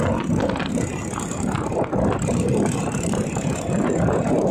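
Vehicle on the move over a rough track: a steady low rumble with rattles and scattered knocks.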